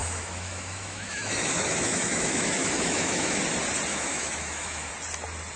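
Sea surf breaking and washing up a pebble beach, a steady rush of water that swells about one and a half seconds in and then slowly eases off.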